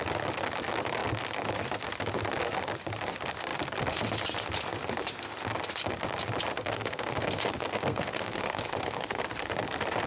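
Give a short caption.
Heavy rain pattering on a tarp overhead: a dense, steady downpour with many sharp individual drop hits.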